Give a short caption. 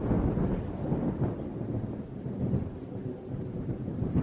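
Thunderstorm.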